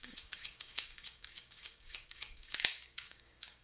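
A deck of cards being handled on a wooden table: a run of light, quick clicks and snaps, with sharper snaps about a second in and near three seconds.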